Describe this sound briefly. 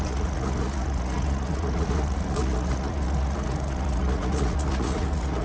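Scania N94UD OmniDekka double-decker bus engine running steadily under load, its note holding even with no gear change, with a few faint clicks over it.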